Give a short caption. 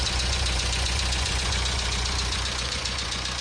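Audi A3 8L 1.9 TDI four-cylinder diesel engine idling steadily with a rhythmic knocking from the top of the engine.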